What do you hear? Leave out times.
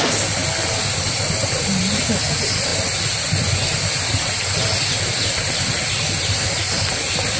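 Steady high-pitched hiss of forest insects.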